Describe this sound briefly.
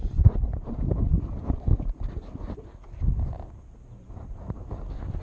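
Irregular knocks, thumps and rustling of handling noise as the camera is jostled and bumped against clothing and the hull of a small fishing boat.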